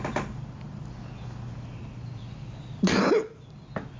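A Boxer dog gives one short, breathy huff about three seconds in, ending on a brief rising note: a demanding noise from a dog pestering for food.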